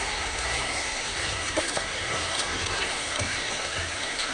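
Electric hand mixer running at low speed, its beaters working butter and powdered sugar in a stainless steel bowl: a steady motor sound with a few light clicks.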